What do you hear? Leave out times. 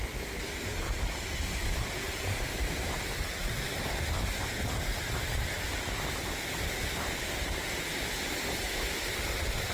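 Mountain stream rushing over boulders, a steady hiss of water, with wind buffeting the microphone in low, gusty rumbles.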